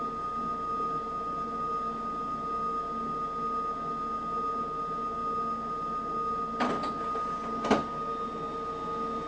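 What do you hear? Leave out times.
Canon imageCLASS D320 photocopier running after a few clicks: a steady mechanical hum with a thin high whine.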